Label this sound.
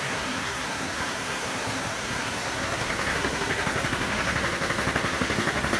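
rope machine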